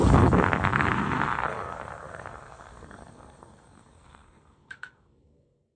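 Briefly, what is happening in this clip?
A woman's burps.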